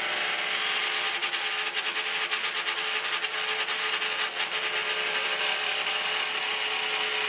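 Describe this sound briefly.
Mini CNC router's spindle running a single-flute carbide end mill through thin plywood, a steady whine under a rough cutting rasp. The bit is cutting through the plywood into the wasteboard beneath.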